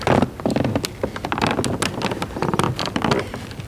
Nördliche Innenstadt, Potsdam, Germany - 2016-08-31 Alter Markt Potsdam FH Altbau Bibliothek Boden 07.15Uhr
As Peter mentions below: Creaky floor of the disused library/sports hall in the building of the University of Applied Sciences (also hosting a gallery, and the ZeM for a while), formerly the "Institut für Lehrerbildung" (GDR). I was walking over the wooden floor without shoes. Today, in April 2019, the whole building is already demolished in order to redesign Potsdam's new 'historical' inner city.
[Beyerdynamic MCE 82, Sony PCM-D100]